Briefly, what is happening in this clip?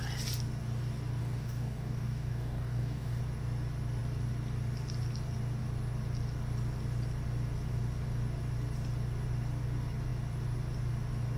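A steady low hum throughout.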